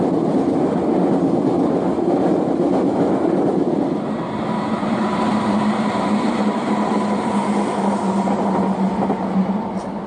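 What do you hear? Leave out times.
EF210 electric locomotive hauling a long rake of unpowered Tobu N100 Spacia X cars, being delivered as freight, rolling past.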